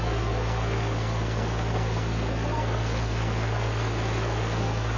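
A boat's diesel engine running at a steady low drone, with the rush of water and wind over it.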